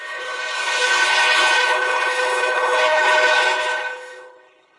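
Locomotive air horn sounding one long multi-note chord that swells twice, then fades out near the end.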